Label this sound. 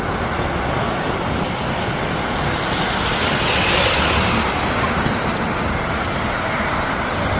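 jet airliner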